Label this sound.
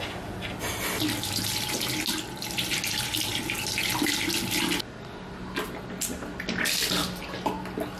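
sink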